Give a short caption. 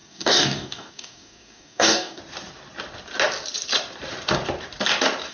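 Stiff plastic blister packaging and cardboard being handled, crinkling and scraping in a string of irregular short bursts.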